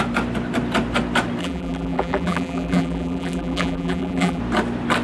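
Knife chopping macadamia nuts on a wooden cutting board: quick, irregular knocks of the blade striking the wood, coming fast at first and spacing out toward the end.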